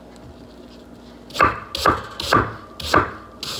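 Chef's knife chopping a peeled apple on a wooden cutting board: a run of sharp knocks of the blade meeting the board, about two a second, starting about one and a half seconds in.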